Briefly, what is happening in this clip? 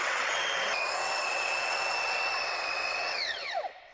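Festool RAS 180 E disc sander, fitted with 120-grit paper, starting up and sanding a timber beam: a loud steady whine over rough sanding noise.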